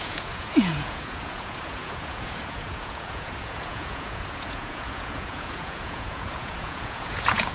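Steady rush of flowing stream water, with one short falling voice-like sound about a second in.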